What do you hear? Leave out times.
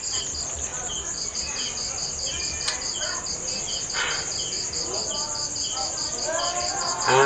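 Insects chirping.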